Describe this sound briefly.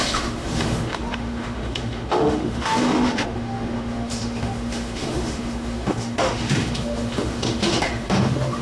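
Restaurant kitchen clatter: dishes and utensils clinking and knocking at irregular moments.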